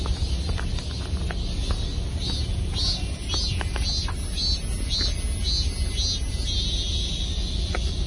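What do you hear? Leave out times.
Outdoor background: a steady low rumble throughout.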